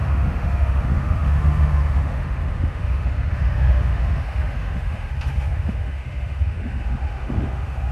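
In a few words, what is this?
dump truck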